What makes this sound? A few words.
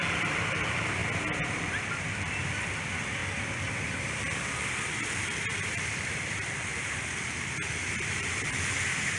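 floodwater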